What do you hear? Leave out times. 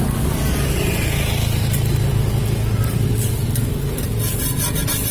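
Roadside traffic running steadily.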